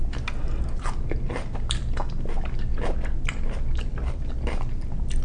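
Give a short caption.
Close-miked eating sounds of birria tacos dipped in consommé: biting and chewing, a steady string of small wet clicks and crunches.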